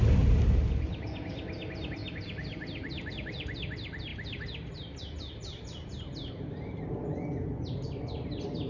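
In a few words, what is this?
songbird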